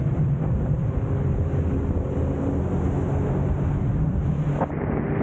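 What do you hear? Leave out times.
Jet ski engine running steadily under way, with wind buffeting the microphone.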